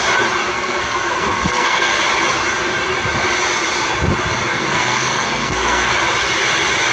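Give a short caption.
Hand-held hair dryer running steadily, its airflow a continuous even rush. A few brief knocks.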